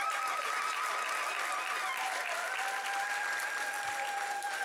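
Audience applauding, with a high, wavering held tone sounding over the clapping. The tone shifts pitch about halfway through and breaks off near the end.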